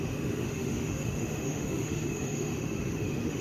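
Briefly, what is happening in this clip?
Steady low roar of constant background noise, with faint unchanging high tones above it and no separate knocks or clicks.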